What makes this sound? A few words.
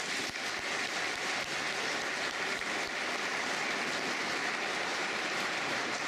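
audience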